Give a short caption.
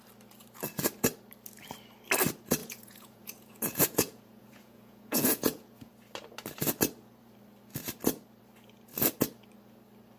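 A person chewing food close to the microphone.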